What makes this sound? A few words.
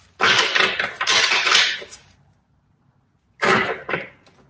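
playing cards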